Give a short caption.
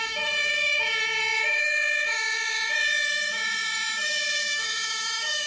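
German fire-service two-tone sirens (Martinshorn) sounding their alternating high and low notes as fire brigade vehicles drive past on an emergency run. The first siren fades as its van moves away.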